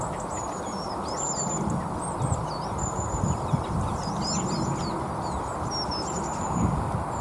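Small birds chirping and twittering in short, high whistles throughout, over a gusty wind rumble on the microphone.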